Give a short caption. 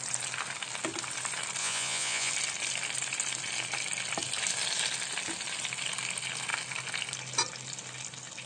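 Bell-pepper-filled pastries deep-frying in hot oil, sizzling loudly and steadily as a wooden spatula turns them, with a few light knocks.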